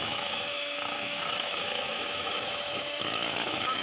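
Electric hand mixer running steadily, its twin wire beaters whisking a thin white liquid in a bowl.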